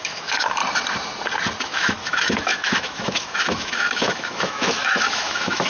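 Irregular plastic clicks and knocks, starting about half a second in, as the engine-oil dipstick is pushed back into its filler neck and turned home, the hand bumping the plastic side panels.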